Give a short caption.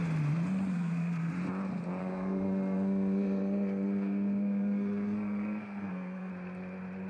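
Peugeot 205 GTI 1.9 rally car's four-cylinder engine running hard at high revs.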